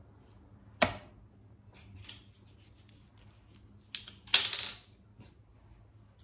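A few sharp knocks from objects being set down or handled: one about half a second in, a couple of faint clicks, and a louder, briefly ringing clatter about four and a half seconds in.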